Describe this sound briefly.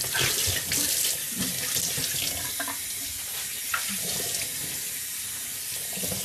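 Kitchen faucet running steadily into a stainless steel sink while dishes are rinsed under the stream.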